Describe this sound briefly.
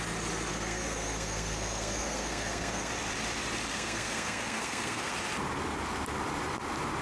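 A car drives past on a wet road.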